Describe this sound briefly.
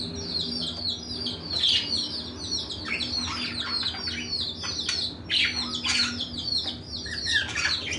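Budgerigar chirping and chattering: a continuous run of short high chirps mixed with sharper calls.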